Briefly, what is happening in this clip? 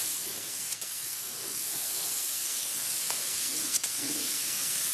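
Gravity-feed spray gun hissing steadily as it lays a coat of black paint.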